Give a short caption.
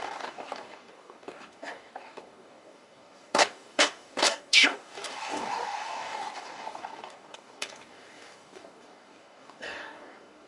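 Freshly cast aluminium ingots hissing as they quench in a bucket of water.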